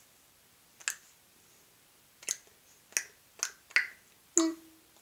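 Sharp single clicks, about six of them, coming at uneven intervals a half second to a second apart, made close to the microphone.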